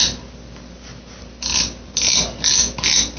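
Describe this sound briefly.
Front drag knob of a spinning reel being unscrewed by hand.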